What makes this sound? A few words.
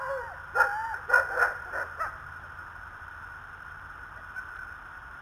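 dog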